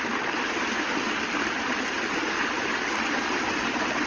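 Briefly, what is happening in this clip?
Water pouring steadily out of concrete culvert pipes and splashing down into a shallow channel.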